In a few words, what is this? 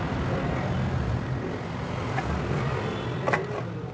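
traffic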